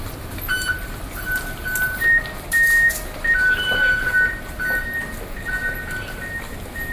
NTU Hospital station - MRT Station
9 October 2012, 16:13